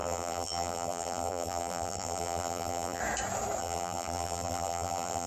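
Chicken and chana dal boiling in a steel pot on a gas stove: a steady bubbling hiss, with a few faint light clicks.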